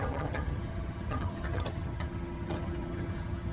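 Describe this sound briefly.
Cat 307 excavator's diesel engine running steadily under working load.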